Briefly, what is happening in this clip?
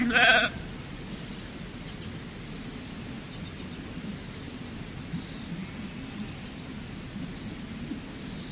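Sheep bleating in a hill-farm field recording.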